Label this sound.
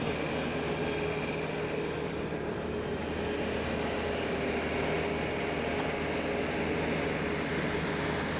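skid-steer loader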